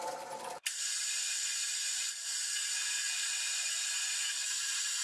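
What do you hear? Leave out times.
Short metal clicks and knocks as a boring-bar holder is handled and clamped into a lathe's four-way tool post.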